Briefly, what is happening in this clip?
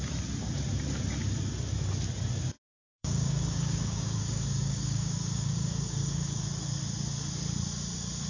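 Steady outdoor background noise.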